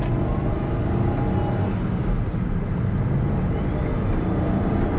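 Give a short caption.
Interior sound of a Honda S660 on the move: its small turbocharged three-cylinder engine and road noise, with the engine pitch rising several times as the car picks up speed through the gears.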